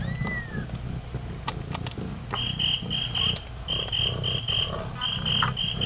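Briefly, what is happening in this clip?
A mother cat purring in a steady low rumble as she settles over her kittens to groom them.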